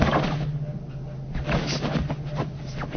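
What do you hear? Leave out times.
Yorkshire terrier puppy scrabbling and pouncing on a pillow: soft rustling of the pillowcase fabric with scattered small scratches and bumps.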